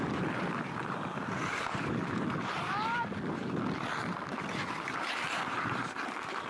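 Hockey play on outdoor ice: skates scraping, sticks clacking against the ice and puck, and voices calling from players and onlookers, with one short rising shout about two and a half seconds in.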